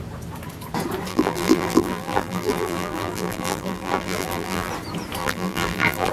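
Knife cutting into a raw whole turkey on a metal tray: scattered small clicks and knocks from about half a second in, with one sharp, loud knock about five and a half seconds in.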